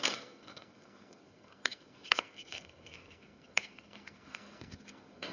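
Foil wrapper of a Kinder Surprise chocolate egg crinkling, then a few sharp small clicks and snaps as the chocolate shell is broken open to the yellow plastic capsule inside, with another short crinkle near the end.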